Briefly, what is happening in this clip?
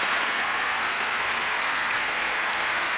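Audience applauding steadily.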